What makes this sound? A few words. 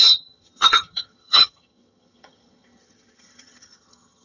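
pouring drink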